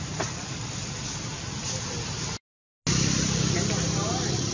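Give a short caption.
Steady low outdoor rumble, like wind on the microphone or a nearby engine.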